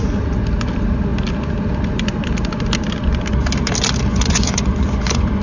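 Plastic food packaging crinkling and being torn open by hand, a run of small crackles and clicks thickest in the second half, over a steady low hum.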